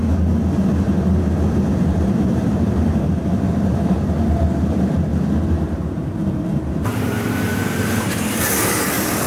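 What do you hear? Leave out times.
Steady low rumble of an electric train running on the JR Nara Line, heard from inside the train.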